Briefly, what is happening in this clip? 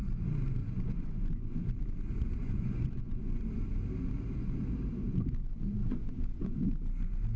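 Toyota Land Cruiser FJ40's engine working at low revs under load while crawling up a rock ledge, the revs rising and falling with the throttle.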